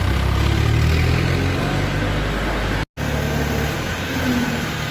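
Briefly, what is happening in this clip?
Forklift engine running.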